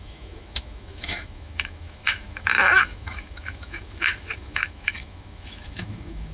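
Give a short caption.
Scattered light clicks and taps of a small screwdriver working on an opened smartphone's internal parts.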